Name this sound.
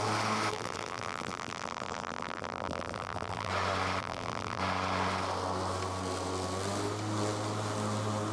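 lawn mower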